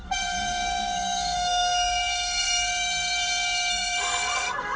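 Truck air horn blowing: a short toot, then one long, loud, steady blast of about four seconds. Near the end a warbling, wavering horn cuts in.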